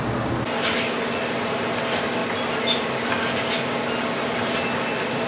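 Long wooden rolling pin rolling udon dough against a floured wooden board, with soft, irregular knocks and rubs as the palms press and roll it. A steady background hum runs underneath.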